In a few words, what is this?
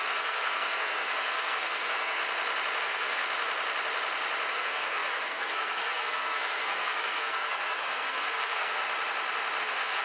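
engine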